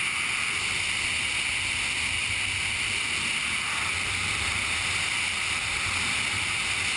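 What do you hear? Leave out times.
Loud, steady rush of freefall airflow buffeting a camera's microphone: a constant hiss with a low rumble beneath it.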